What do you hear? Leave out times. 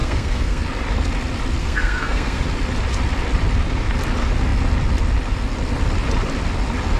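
Mountain bike rolling down a dirt singletrack: the tyres rumble over dirt and small rocks and the bike rattles, with wind buffeting the microphone.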